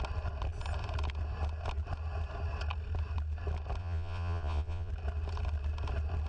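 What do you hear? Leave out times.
Wind buffeting a handlebar-mounted action camera's microphone as a mountain bike rides a dirt singletrack, with rattles and knocks from the bike over the rough trail.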